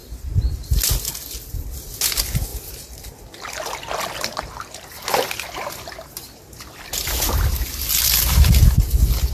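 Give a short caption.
Water sloshing and splashing around a person wading in shallow water among dry reeds, with scattered crackles of reed stalks being handled.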